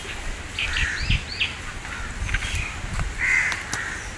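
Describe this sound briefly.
A few short bird calls over faint outdoor background noise, with a couple of soft low thumps.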